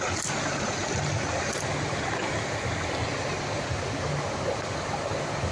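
Shallow stream running over rocks, a steady wash of water noise. A few sharp clicks come in the first two and a half seconds.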